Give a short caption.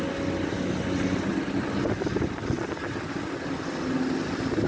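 Caterpillar 336 hydraulic excavator's diesel engine running steadily under working load while it digs and loads a dump truck, its pitch wavering slightly.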